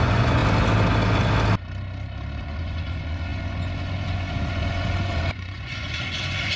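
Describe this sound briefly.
International 844S tractor's diesel engine running while it pulls a harrow, heard as a string of short clips.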